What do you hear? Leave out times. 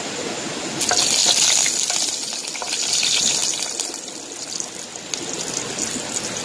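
Water running in a shallow rocky stream.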